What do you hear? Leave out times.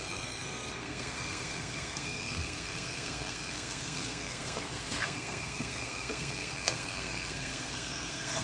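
Small cordless pet clipper buzzing in short runs as it trims the fur between a cat's paw pads, with a thin whine that comes and goes.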